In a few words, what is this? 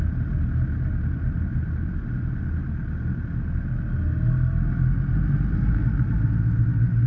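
motorcycle engine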